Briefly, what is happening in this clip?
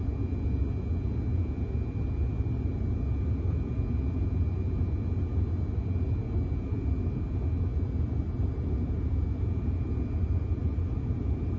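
Steady flight-deck noise of a Fokker 100 jet airliner on a stabilized final approach.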